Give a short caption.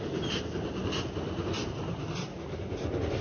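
Archive recording of a steam-hauled train running at speed: a steady rumble.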